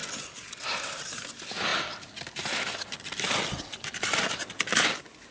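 Footsteps crunching in snow, with hard breathing, in swells about once a second.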